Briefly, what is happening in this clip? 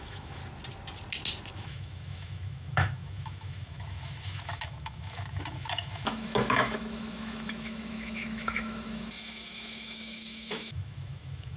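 Workshop tool and parts-handling noises.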